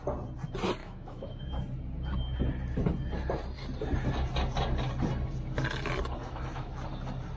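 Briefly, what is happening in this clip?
Steel brick trowel scraping and spreading sand-and-cement mortar along the top of a brick wall, in a run of strokes.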